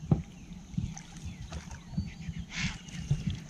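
Canoe being paddled: water sloshing and lapping against the hull, with irregular low knocks and bumps. There is a brief splash a little under three seconds in.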